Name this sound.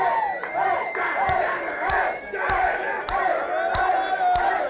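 crowd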